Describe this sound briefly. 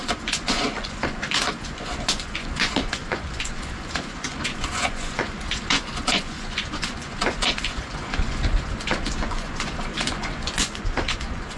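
Wood fire crackling: irregular sharp pops and snaps over a low steady hiss.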